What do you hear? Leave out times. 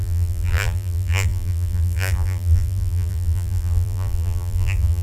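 A kitten grooming and nibbling: scattered soft clicks and small crunchy ticks at irregular intervals, over a steady low hum.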